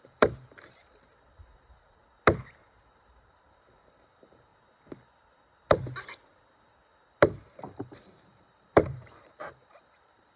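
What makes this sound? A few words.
axe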